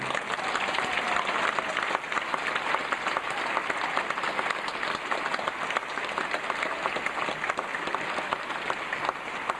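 Theatre audience applauding, a dense, steady patter of many hands clapping.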